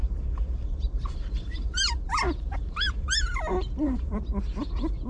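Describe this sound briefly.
Several puppies whining and yelping in short, high-pitched squeals.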